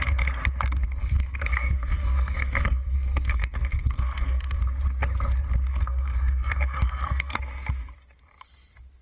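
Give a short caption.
Mountain bike riding a rough dirt trail: wind buffeting the microphone, a low rumble and frequent rattling clicks from the bike.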